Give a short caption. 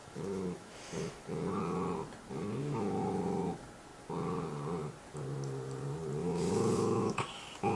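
Small mixed-breed dog growling over its bone.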